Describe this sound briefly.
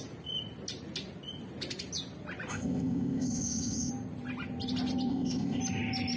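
Orange-bellied leafbird singing a rapid, varied string of high chirps, trills and whistles.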